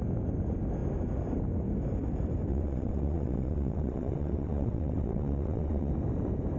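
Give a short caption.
Steady low rumble of wind buffeting the microphone, mixed with the rolling noise of the electric mountainboard's tyres on asphalt as it travels at speed. Faint high steady tones sit above it.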